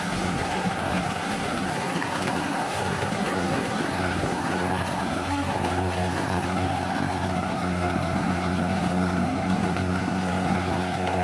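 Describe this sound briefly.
Rice combine harvester running steadily while cutting and threshing rice: a continuous diesel engine and machinery drone.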